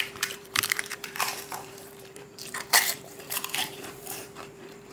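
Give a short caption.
Several people crunching and chewing crisp pani puri (golgappa) shells, irregular crisp cracks and bites coming thick and fast, with a faint steady hum underneath.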